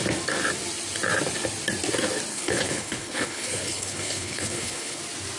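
Metal spoon clicking and scraping in a plastic jar of ground black pepper, a few sharp clicks, over the sizzle of a frying pan of tomatoes and onions.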